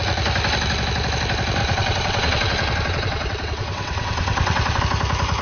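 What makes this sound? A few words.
engine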